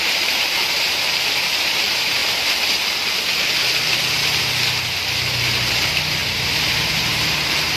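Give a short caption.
Steady hiss of heavy rain and rainwater runoff pouring over rocks.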